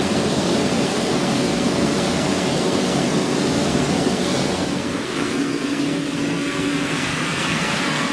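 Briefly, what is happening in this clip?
Ship's machinery running steadily.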